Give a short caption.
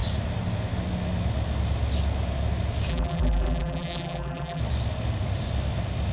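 Outdoor ambience.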